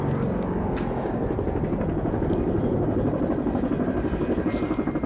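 Helicopter rotor chopping overhead in an even, fast rhythm, growing louder over the first few seconds as it approaches.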